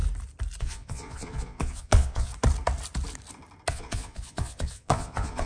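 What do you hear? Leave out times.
Fingertips pressing and patting minced meat into a thin sheet of raw beef: irregular soft wet pats and small taps.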